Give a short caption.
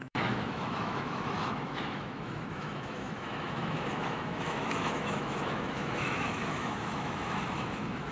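Double-stack intermodal freight train's loaded well cars rolling past close by, a steady rumble and clatter of steel wheels on the rails.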